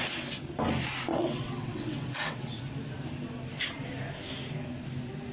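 A few short, light knocks and clinks of kitchen things being handled on a countertop: one right at the start, two about a second in, and single ones near the middle. A faint steady high whine runs beneath.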